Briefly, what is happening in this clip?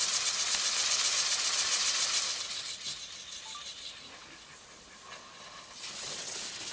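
Chinese lantern firework novelty spinning on its string and hissing loudly as it throws sparks.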